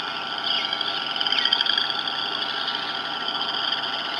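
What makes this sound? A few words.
animal calls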